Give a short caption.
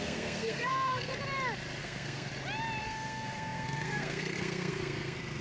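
Small youth quad ATV engines running on sand, their revs rising and falling as the riders throttle.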